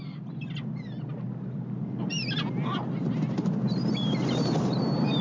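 Birds chirping in short, repeated calls over a low steady hum, growing gradually louder.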